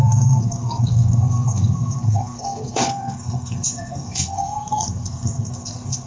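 Kitchen knife cutting fried pork on a plastic cutting board, with three sharp knocks of the blade on the board about two and a half to four seconds in. A low hum fades away over the first half.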